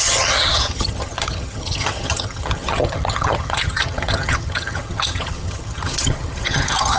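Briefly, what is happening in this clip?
Close-miked eating: biting and chewing tandoori chicken and biryani.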